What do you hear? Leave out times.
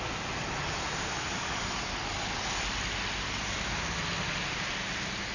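Road traffic passing close by on a wet road: steady tyre hiss on wet tarmac with the engine sound of passing vehicles.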